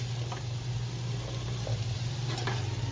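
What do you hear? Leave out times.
Diced vegetables sizzling as they sauté in oil in an enamel pan.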